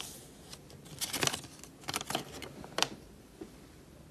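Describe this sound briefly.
Origami paper being folded and creased by hand.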